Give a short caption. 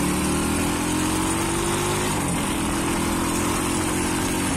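Small motorcycle engine running while riding.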